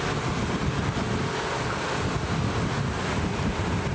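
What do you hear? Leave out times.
Wind buffeting the microphone over rushing, churning sea water.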